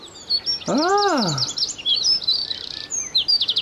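Birds chirping with quick high notes, ending in a rapid trill. About a second in, a short vocal 'ooh' rises and then falls in pitch.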